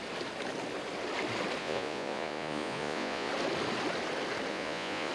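Sea water washing and splashing over shoreline rocks: a steady, rushing wash.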